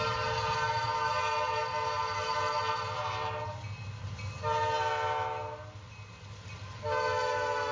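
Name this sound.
train horn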